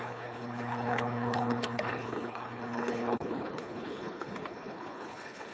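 Small propeller airplane passing overhead: a steady engine drone that cuts off abruptly about three seconds in. It gives way to a steady rush of outdoor noise with a few faint clicks.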